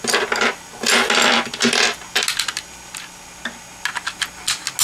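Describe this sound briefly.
Small plastic Gigaminx puzzle pieces clicking and clattering as they are handled, picked from a loose pile and pushed into place in the partly built puzzle. The sound comes as scattered single clicks and a handful of short bursts of rattling.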